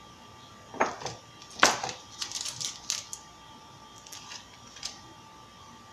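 Crinkling and light clicks of a small seasoning sachet being picked up and handled, in two clusters, the loudest a little over one and a half seconds in.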